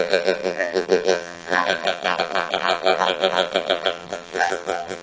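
People laughing: a long run of quick laughs, with a short break about one and a half seconds in.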